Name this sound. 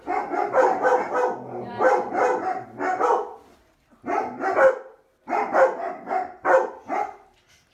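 dog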